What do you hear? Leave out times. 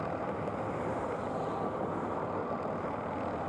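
McDonnell Douglas MD 520N NOTAR helicopter hovering close by: the steady, dense noise of its turboshaft engine and main rotor, with a thin high whine that fades in and out.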